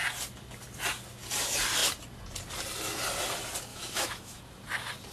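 Grooming brush drawn through a cat's fur: a run of scratchy brushing strokes at an uneven pace, about eight in all, with a longer stretch of brushing in the middle.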